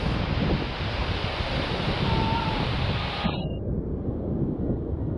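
Steady hiss of a flooded river rapid rushing over rock ledges, with wind rumbling on the microphone. About three seconds in, the hiss drops away suddenly, leaving mostly a low rumble.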